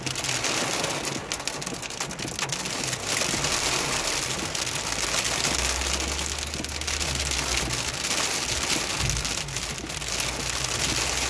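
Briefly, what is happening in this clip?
Car driving in rain: a low engine and road rumble that swells and eases under a steady hiss of rain and tyres on the wet road.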